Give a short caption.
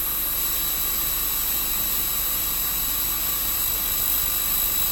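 Steady hiss with several constant high-pitched whining tones and a faintly wavering lower tone, unchanging throughout.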